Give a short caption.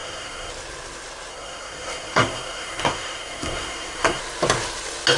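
A pot of chicken with curry aromatics sizzling faintly and steadily on the stove.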